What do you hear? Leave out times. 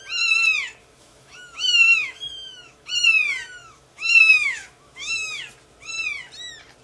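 Newborn kitten mewing over and over while being bottle-fed.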